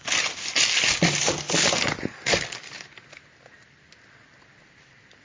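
Packaging crinkling and rustling in quick handled bursts as a DVD box set is handled, after a few sharp clicks at the very start. It stops about two and a half seconds in.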